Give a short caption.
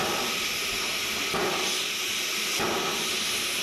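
Small steam tank locomotive Poziers working slowly along the track.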